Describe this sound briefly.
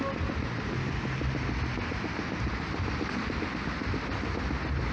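Wind buffeting a handheld microphone outdoors: a steady low rumble broken by rapid crackles.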